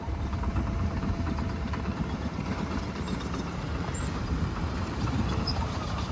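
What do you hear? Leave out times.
Komatsu D51PX crawler bulldozer's diesel engine running steadily while it pushes dirt.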